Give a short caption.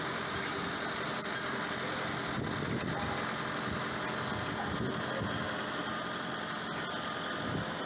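Tractor engine running steadily at low revs as it tows a sailboat on a wheeled cradle, with a few short low thumps.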